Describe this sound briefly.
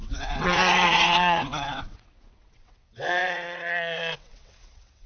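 Sheep bleating.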